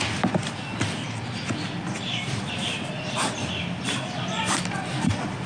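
Ballpoint pen strokes on paper as a line is drawn, with a few light clicks and knocks from the pen and paper being handled; the sharpest knock comes about five seconds in.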